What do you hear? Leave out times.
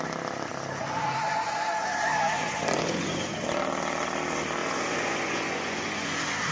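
Semi-truck tractor unit doing donuts: its diesel engine revving hard while the rear tyres squeal and skid on the pavement.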